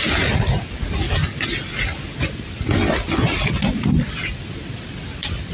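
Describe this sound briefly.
Hands dressing a plastic fashion doll.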